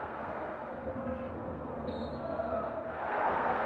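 Steady stadium crowd noise with a short, high referee's whistle blast about two seconds in. The crowd swells near the end.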